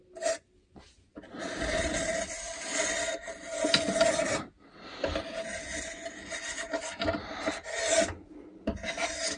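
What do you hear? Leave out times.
Circle cutter's blade scraping round through paper as it is pressed and turned, in several strokes with short breaks between them.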